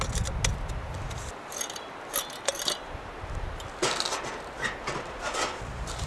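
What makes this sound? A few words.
footsteps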